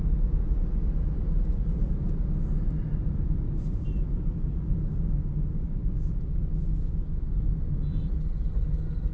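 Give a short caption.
Steady low rumble of road and engine noise from a car moving along a highway.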